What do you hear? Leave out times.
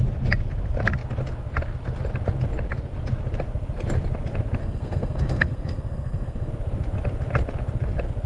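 Honda ADV150 scooter riding over a rough dirt track: a steady low rumble of its single-cylinder engine and the ride, with frequent short knocks and rattles as it goes over the bumps.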